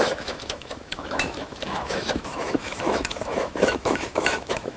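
A person eating from a bowl with chopsticks: soft, irregular chewing and slurping with small clicks of the chopsticks against the bowl.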